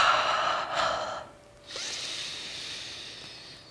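A woman breathing deeply and audibly: two long breaths, each fading away, with a short pause between them about one and a half seconds in.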